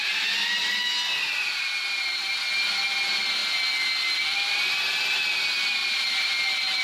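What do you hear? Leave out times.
Long-handled electric drywall sander with a round orbital head running continuously against drywall, giving a steady high whine whose pitch rises and falls a little several times.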